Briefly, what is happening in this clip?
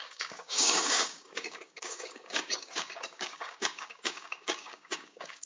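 A man slurping spicy instant ramen noodles: about half a dozen long, loud slurps, with short wet mouth and chewing noises in between.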